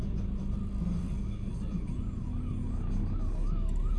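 Dense city traffic with engines rumbling. From about a second in, a siren warbles up and down about twice a second.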